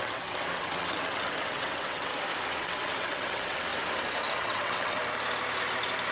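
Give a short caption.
Mercedes-Benz Actros 4146 dump truck's V8 diesel engine running steadily at low revs, idling and moving off slowly, with the engine note shifting a few times.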